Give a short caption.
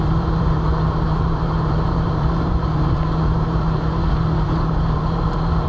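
Daihatsu K3-VET 1.3-litre turbocharged four-cylinder engine holding a steady high-rpm drone near top speed, over steady road and wind noise, heard inside the car's cabin.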